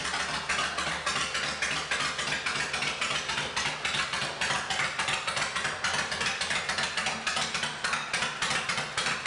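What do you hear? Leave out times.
Honda VTX 1300's V-twin engine idling steadily through aftermarket exhaust pipes, a rapid, even pulsing beat.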